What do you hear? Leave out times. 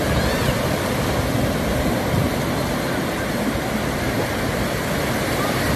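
Small waves breaking and washing up on a sandy beach in a steady surf wash, with wind gusting on the microphone.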